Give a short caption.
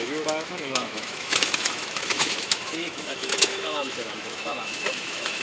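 A flock of Madrasi high-flyer pigeons in a rooftop loft, cooing and fluttering, with many sharp wing claps and rustles.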